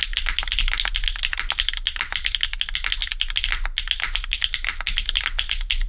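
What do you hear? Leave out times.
Fast, continuous typing on a Neo70 mechanical keyboard fitted with stock BSUN Sarokeys Strawberry Wine V2 linear switches, GMK keycaps and a gasket-mounted aluminium plate with no foam. The key clacks come in a dense run.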